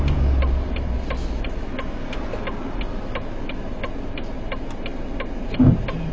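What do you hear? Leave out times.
Road and engine noise heard inside a moving car.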